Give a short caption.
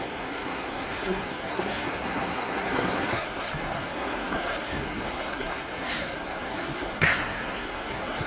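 Steady rush of a shallow river running over riffles and around a wading angler's legs, with a few brief louder splashes.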